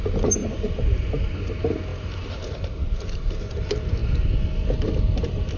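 Wind rumbling on the microphone, with scattered light clinks and knocks as the porcelain suspension insulator string and metal rigging hardware (block, carabiners, chain) are handled on the rope.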